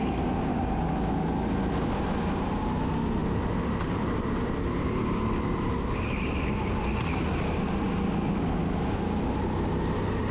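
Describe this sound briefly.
270cc four-stroke kart engine running hard, heard onboard, its pitch rising and falling with the throttle through a lap. Brief tyre squeals come in several times.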